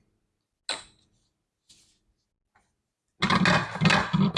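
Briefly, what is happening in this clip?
A wooden spoon scraping and tapping against the glass bowl of a small electric food chopper.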